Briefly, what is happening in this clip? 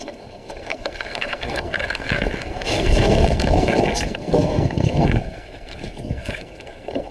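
Paddling an inflatable packraft on a stream: the paddle splashing in the water.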